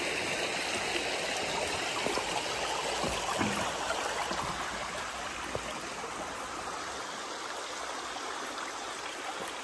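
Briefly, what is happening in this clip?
Shallow creek water running over rocks and a small rocky cascade, a steady rush of flowing water.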